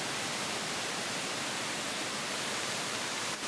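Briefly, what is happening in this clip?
Waterfall pouring into a rocky gorge: a steady rush of falling water.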